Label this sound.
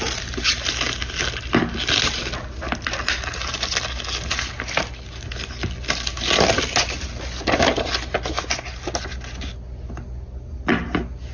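packaging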